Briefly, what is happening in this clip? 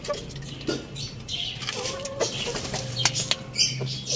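Rooster and hen clucking with short low calls, among scattered taps and rustles from pecking and scratching in the straw. High chirps come and go.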